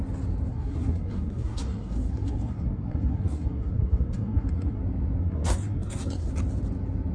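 A steady low hum, with light rustles and clicks of photocards being handled and flipped; a sharper crackle about five and a half seconds in.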